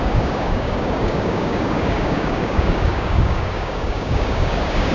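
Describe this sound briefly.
Ocean surf breaking and washing up a sand beach.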